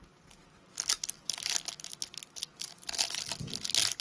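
A foil trading-card pack wrapper being torn open, with dense crinkling and crackling starting about a second in and running on.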